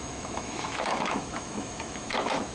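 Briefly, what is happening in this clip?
Scattered sharp clicks and light knocks at an old IBM 14P CRT monitor that keeps shutting off after power-up.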